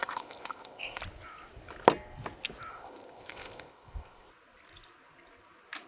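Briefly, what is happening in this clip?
Scattered sharp clicks and taps with dripping, trickling liquid between them.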